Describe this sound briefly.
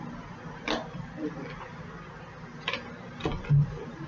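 Tarot cards being cut and handled on a table: a handful of irregular sharp clicks and soft knocks.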